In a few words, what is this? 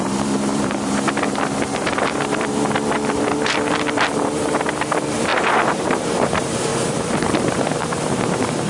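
outboard motor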